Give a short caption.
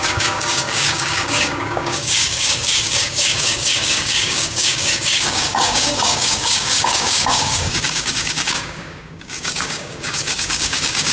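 Stiff bristle brush scrubbing rusty metal parts of an antique bed-warming pan in a basin of wet, foaming cleaning solution, with fast back-and-forth strokes. The strokes pause briefly a few times.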